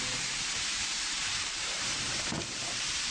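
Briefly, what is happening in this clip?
A steady hiss.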